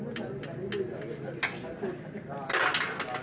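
Crickets trilling in one steady high tone, under a low murmur of voices, with a few light clicks and a sudden loud burst of noise about two and a half seconds in.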